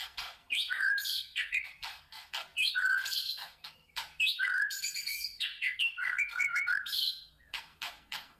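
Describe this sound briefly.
White-rumped shama singing.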